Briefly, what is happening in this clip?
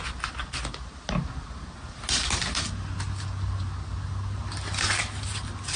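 Album packaging and paper inserts being handled and unwrapped: irregular rustling with scattered sharp taps and clicks, busiest in a few short clusters.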